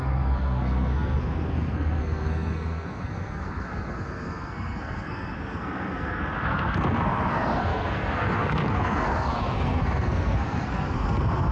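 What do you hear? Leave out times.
Several cars driving past one after another on the road over the railroad crossing. Each one is a swelling and fading rush of tyre and engine noise.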